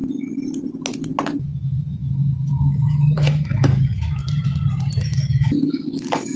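Small craft scissors snipping the leftover metal stone chain, a handful of sharp clicks in pairs, over a steady low hum.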